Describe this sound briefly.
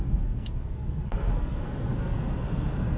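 A 2009 Jaguar XF 2.7 twin-turbo V6 diesel driving: steady engine and road rumble with faint scattered ticks.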